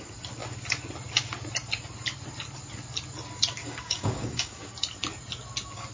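Mouth sounds of people eating: irregular wet clicks and smacks of chewing, about two or three a second, over a steady low hum.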